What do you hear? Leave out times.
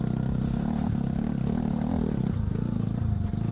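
Bajaj Pulsar NS200's single-cylinder engine pulling the motorcycle along a rocky trail.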